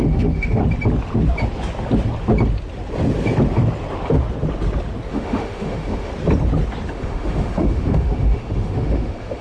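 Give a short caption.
Log flume boat moving through its water channel: a steady rush of churning, splashing water, with wind buffeting the microphone.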